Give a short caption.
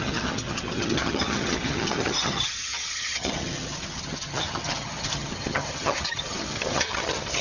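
Rear-loading garbage truck at work: engine and hydraulic packer running while household trash bags are crunched and compacted in the hopper.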